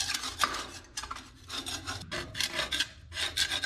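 Stucco being scraped off a wall with a hand tool: quick, rough rasping strokes, several a second, with short pauses between runs.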